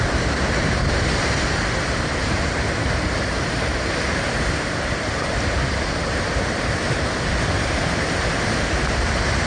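Steady wash of ocean surf around rocks, with wind rumbling on the microphone.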